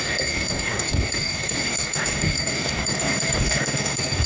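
Puppy suckling at its mother's teat: rapid wet clicking and smacking of its mouth on the nipple, with a few soft low thuds about a second apart.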